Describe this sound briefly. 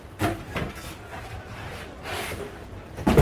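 Empty cardboard boxes being lifted, shifted and set down, giving a string of hollow knocks and scrapes.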